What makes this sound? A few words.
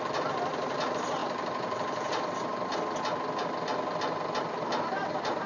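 wheel loader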